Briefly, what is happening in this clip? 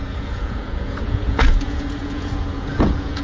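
Handling and movement noise.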